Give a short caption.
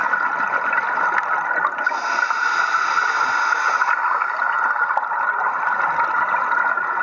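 Scuba regulator breathing and bubbles heard underwater through a camera housing: a steady bubbling rumble.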